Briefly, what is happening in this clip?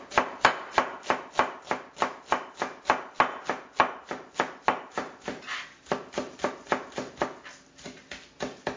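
Kitchen knife chopping green onions on a cutting board.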